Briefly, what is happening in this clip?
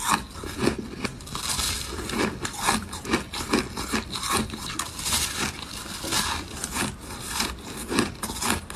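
Close-miked crunching of a packed block of shaved ice being bitten and chewed: a dense, continuous crackle of many small crunches.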